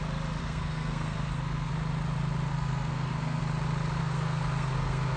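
Diesel engine of the concrete-pouring machinery running steadily at a constant speed, a low even hum.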